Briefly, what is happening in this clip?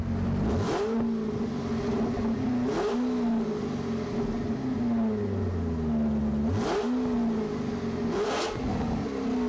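Supercharged 4.4-litre Northstar V8 of a 2009 Cadillac XLR-V, heard at its quad exhaust tips, revved repeatedly from idle. About a dozen quick blips, each rising fast and dropping back to idle; a very free-revving engine.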